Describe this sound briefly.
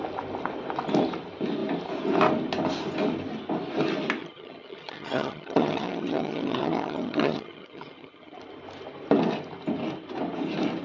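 A ladle stirring thick simmering masoor dal in a metal pot, clinking and scraping against the pot's sides in irregular strokes, with the wet sloshing of the dal.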